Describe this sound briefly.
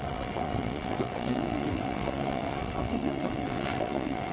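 Container wagons of a freight train rolling past on a curve, wheels clattering over the rails, with a steady high squeal from the wheels in the curve.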